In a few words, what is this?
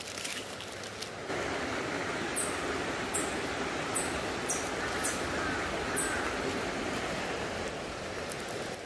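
stream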